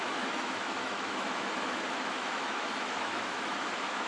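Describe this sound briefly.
Steady background hiss of room noise.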